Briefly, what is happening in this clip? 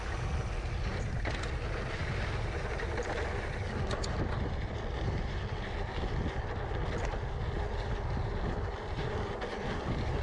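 Wind rumbling steadily on a helmet- or bike-mounted GoPro's microphone during a mountain bike ride, mixed with the rush of tyres and bike on the trail and a few brief knocks.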